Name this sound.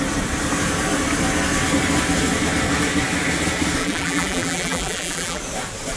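compressed air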